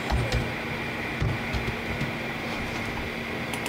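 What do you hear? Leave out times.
A few faint, separate keystrokes on a computer keyboard, as text is typed into a search box.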